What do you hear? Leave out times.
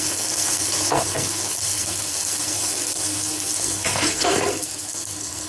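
Stuffed yeast-dough donuts deep-frying in hot oil: a steady sizzle with small crackling pops.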